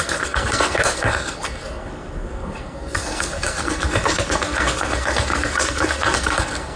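A wooden stick stirring sticky homemade slime in a plastic bowl: a fast, uneven run of wet clicks and taps, pausing briefly about one and a half seconds in.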